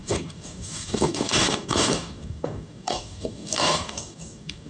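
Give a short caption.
Small plastic slime containers handled and opened: a series of plastic scrapes and clicks.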